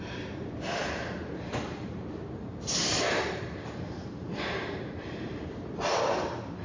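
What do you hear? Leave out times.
A woman breathing hard from high-intensity exercise.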